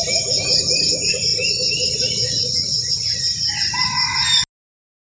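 Outdoor nature ambience: a steady high insect drone with rapid, repeated bird chirps and a longer, held call near the end. It cuts off abruptly about four and a half seconds in, leaving silence.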